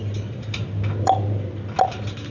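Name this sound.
parakeet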